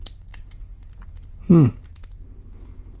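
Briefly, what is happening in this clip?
Irregular small metal clicks and scratches of a lock pick and tension wrench working the pin stacks of a Kwikset lock cylinder held in a false set.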